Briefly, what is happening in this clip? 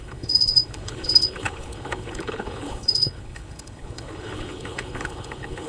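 Pen writing on paper: faint light scratching and tapping, with five short high-pitched squeaks spread through.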